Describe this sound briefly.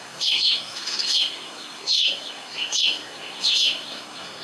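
House sparrow fledgling begging.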